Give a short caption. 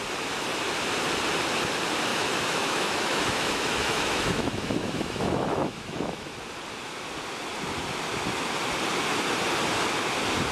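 Lake water pouring over a low concrete spillway into churning white water: a loud, steady rush.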